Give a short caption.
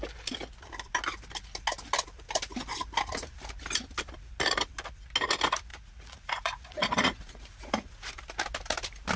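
Dishes and cutlery being put away by hand: irregular clinks and clatters of plates, cups and silverware set down on the counter and into cabinet shelves.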